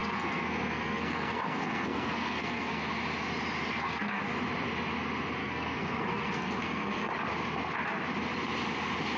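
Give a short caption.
Hyundai 220-9S crawler excavator's diesel engine running steadily under working load, with scattered sharp knocks and cracks as the bucket works through branches and debris on the riverbank.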